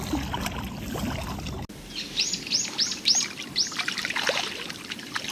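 Light splashing and trickling of water at the pond's edge, with a bird calling about two and a half seconds in: five quick chirps, each falling in pitch.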